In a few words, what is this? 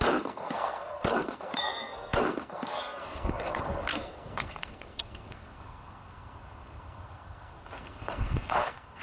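gunshots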